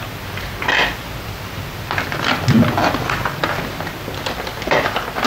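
Scattered light knocks and clicks of the plastic body of a small canister vacuum cleaner being handled and moved about, with the motor not running.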